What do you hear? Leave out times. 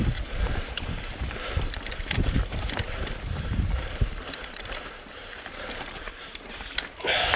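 Mountain bike riding over rough trail.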